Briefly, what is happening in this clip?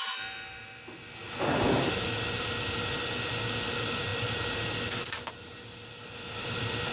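Table saw ripping along the edge of a rough-cut board, the motor and blade cutting steadily.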